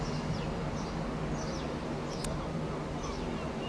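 Class 159 diesel multiple unit's engines running with a steady low drone as the train pulls away. Birds chirp repeatedly over it with short falling calls.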